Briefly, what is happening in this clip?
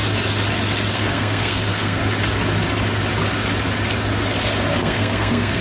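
Kitchen faucet running steadily into a stainless steel sink while lettuce leaves are rinsed by hand in a colander, the water splashing over the leaves.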